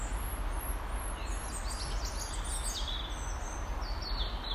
Bird’s dawn chorus on a cold January morning
Quiet hum of road in the background